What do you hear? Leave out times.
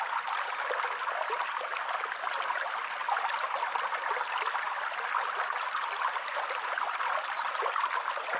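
Shallow stream trickling over stones: a steady, even rush of running water.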